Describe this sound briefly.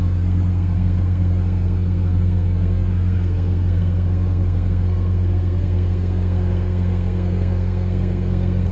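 Engine-driven Lincoln welder running steadily.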